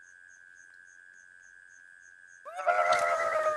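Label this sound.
scream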